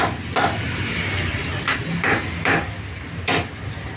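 A meat cleaver chopping raw chicken on a wooden chopping block: six sharp chops at an uneven pace.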